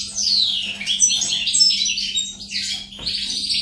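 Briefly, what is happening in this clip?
European goldfinch singing: long runs of fast, high, twittering trills and chirps, broken by a few short pauses.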